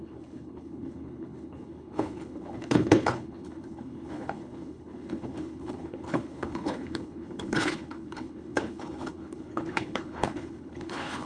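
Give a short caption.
Utility knife slicing the tape on a cardboard toy box and its clear plastic lid, with scattered sharp clicks, scrapes and crinkles of plastic and cardboard being handled.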